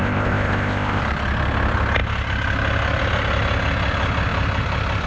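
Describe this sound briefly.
First-generation Dodge Ram's Cummins inline-six turbo-diesel engine running steadily with a low drone.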